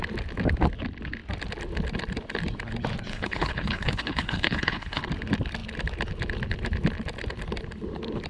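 Wind buffeting a handheld camera's microphone: a steady low rumble with many small knocks and rustles.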